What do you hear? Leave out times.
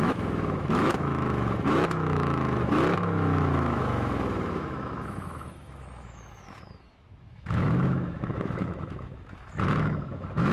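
Mercedes-Benz S500 Coupé (C217) 4.7-litre twin-turbo V8 through a MEC Design aftermarket exhaust in its loud 'Earthquake' setting. It starts with a loud flare that settles to idle.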